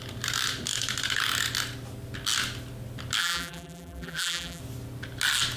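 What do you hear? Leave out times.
Double-sided tape runner drawn along cardstock tabs in quick strokes: a longer, broken rasp.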